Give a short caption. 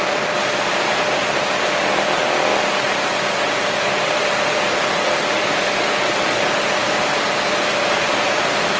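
Helicopter cabin noise in flight: the engine and rotors make a steady rushing drone with a constant tone held through it.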